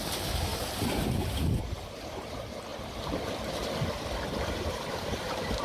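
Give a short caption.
Swimmers splashing through the butterfly leg of a swimming race, a steady watery hiss with wind rumbling on the microphone underneath.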